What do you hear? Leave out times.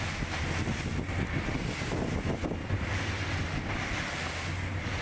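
Twin Mercury outboard motors running steadily at speed on a rigid inflatable boat, a continuous low hum under heavy wind buffeting on the microphone and the rush of the hull and spray through choppy waves.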